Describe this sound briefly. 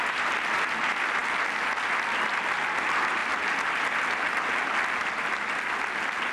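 Audience applauding with dense, continuous clapping after an orchestral performance.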